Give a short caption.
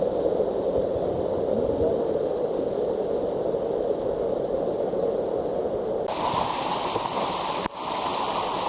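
Waterfall pouring onto rocks and into a pool, a steady rushing hiss of falling water. It starts muffled and low.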